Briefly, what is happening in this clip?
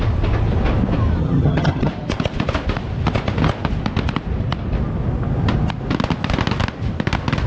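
Fireworks display.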